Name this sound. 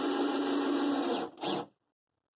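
cordless drill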